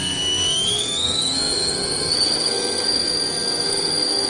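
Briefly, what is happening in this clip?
Cessna 172 engine heard in the cabin as a steady high-pitched whine over a low engine drone.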